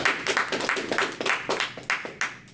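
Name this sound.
clapping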